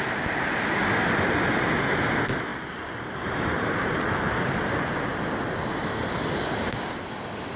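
Small surf breaking and washing on a sandy beach, with wind buffeting the microphone. The wash swells and eases, dropping back briefly twice.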